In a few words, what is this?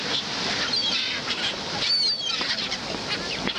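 gulls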